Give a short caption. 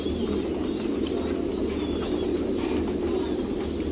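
Many caged domestic pigeons cooing at once in a dense, steady chorus, with thin high chirps over it.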